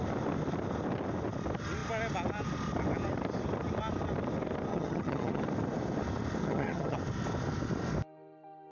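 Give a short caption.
Wind buffeting a handheld phone's microphone.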